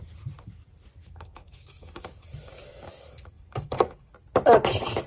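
Fingers picking and scratching at a cardboard packaging strip, then scissors snipping through the cardboard with a few sharp clicks in the last two seconds.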